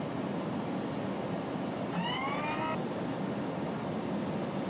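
Floatplane engine and propeller running steadily, a constant drone heard from inside the cabin in flight. About two seconds in, a short rising tone sounds for under a second.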